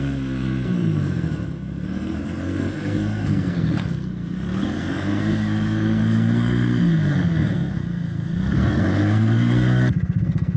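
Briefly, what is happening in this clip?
Small youth ATV (quad bike) engine running steadily.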